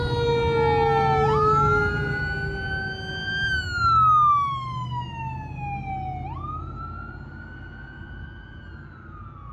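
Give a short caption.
Fire apparatus siren wailing, with long glides that rise and fall in pitch over the rumble of the truck's engine. It gets quieter after the last few wails.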